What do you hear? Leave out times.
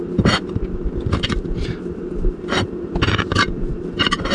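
Table knife cutting the crusts off slices of soft white bread on a plate.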